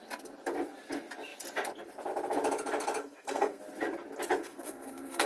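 Small hand trowel scraping along the surface of a cement column in a series of short, irregular strokes as it is smoothed.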